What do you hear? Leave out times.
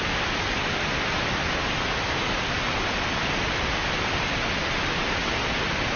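Steady, even hiss of static with no distinct events and no change in level, the sign of a fault on the stream's audio feed.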